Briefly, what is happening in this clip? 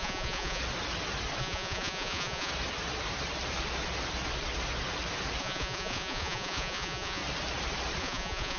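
Steady heavy rain: an even, unbroken hiss of downpour with a low rumble underneath.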